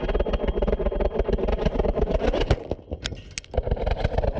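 A high-power APCP solid rocket motor roars in flight with a dense crackle. About two and a half seconds in, the roar breaks off and several sharp bangs follow: the sound of the motor failing catastrophically in midair.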